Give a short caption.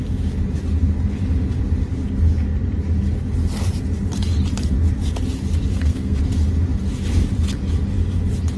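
Steady low rumble of a moving car heard inside the cabin, with scattered light clicks and rustles throughout.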